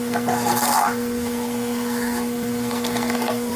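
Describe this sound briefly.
Pencil scratching faintly as it traces around a small bearing on a thin plywood piece, with a few light clicks of the parts being handled.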